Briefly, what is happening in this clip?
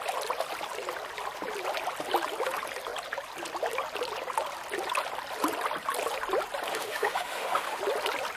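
Water trickling and lapping: a steady, irregular babble of small splashes.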